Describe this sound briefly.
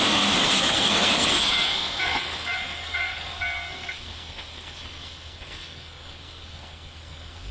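Japanese railway level-crossing warning bell ringing in a rapid, even repeating ding.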